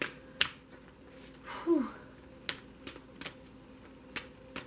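A deck of cards being shuffled by hand: irregular sharp snaps and clicks as the cards hit one another. A short falling tone, the loudest sound, comes about one and a half seconds in.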